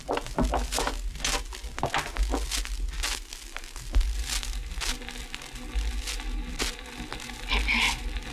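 Surface crackle and irregular pops of a home-recorded disc playing on a recording machine, over a faint steady hum.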